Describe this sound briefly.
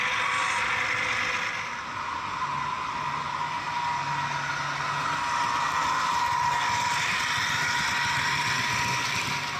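Diesel locomotive engine sound from an ESU LokSound 5 sound decoder, played through the small speakers of an HO scale GE ES44AC model as it runs along the track. The sound is steady.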